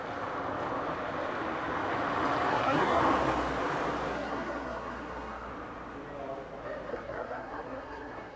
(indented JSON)
{
  "title": "R. Padre Feliciano Domingues - Jardim Mariliza, São Paulo - SP, 02965-140, Brasil - R. Padre Feliciano Domingues, 269 - Jardim Mariliza, São Paulo - SP, Brasil",
  "date": "2019-04-30 20:46:00",
  "description": "Paisagem sonora noturna.",
  "latitude": "-23.48",
  "longitude": "-46.70",
  "altitude": "768",
  "timezone": "America/Sao_Paulo"
}